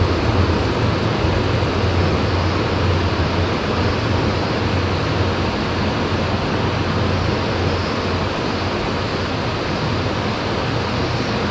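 Steam-hauled passenger train rolling past: a steady rumble of wheels and running gear on the rails, with a low hum underneath.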